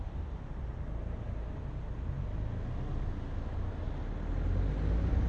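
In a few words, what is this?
car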